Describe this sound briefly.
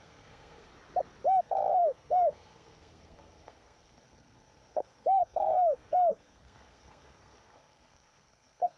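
Spotted dove cooing.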